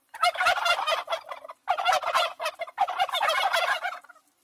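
Domestic turkeys gobbling close by: three loud gobbles in quick succession, each a second or more long.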